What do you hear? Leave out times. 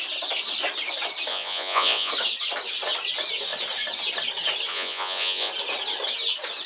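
A large flock of young brown hens chirping and clucking without pause, many short high-pitched calls overlapping into a dense chorus.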